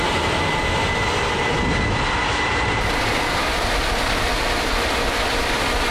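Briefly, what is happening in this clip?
Case IH 8250 combine harvesters running steadily.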